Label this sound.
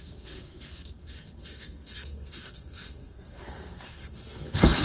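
razor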